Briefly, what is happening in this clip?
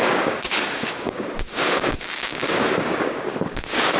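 Aerial fireworks going off.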